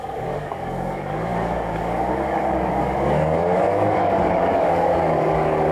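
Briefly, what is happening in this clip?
UAZ-469 engine pulling under load as the vehicle climbs over rocks.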